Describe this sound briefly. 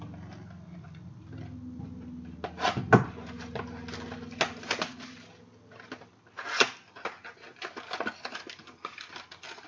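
Trading card packs being opened and handled: foil wrappers crinkling and tearing.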